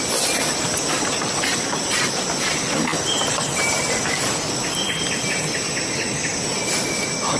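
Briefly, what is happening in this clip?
Outdoor ambience of insects, crickets or cicadas, droning in a steady high tone over a steady hiss.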